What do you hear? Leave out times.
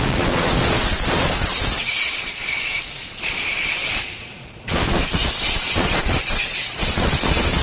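Pressure washer jet hissing steadily as it blasts grime off a pickup's rear leaf spring pack.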